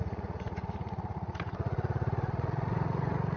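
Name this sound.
motorcycle engine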